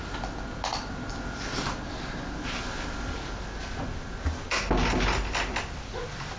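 A person moving about a small room: scattered light knocks and clicks, then a loud, heavy thump about four and a half seconds in.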